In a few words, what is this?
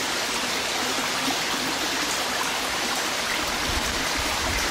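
stream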